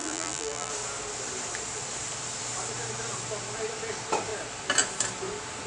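A spatula stirring thin coconut-milk sauce in a pan over a steady hiss, with a few sharp clinks of the spatula against the pan about three and a half to four and a half seconds in.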